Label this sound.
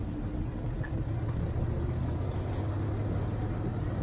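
vehicle engine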